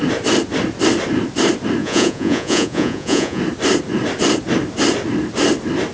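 Breath of fire: fast, rhythmic, forceful breathing through the nose, driven by the belly, with short sharp breath hisses at a steady pace of about two a second.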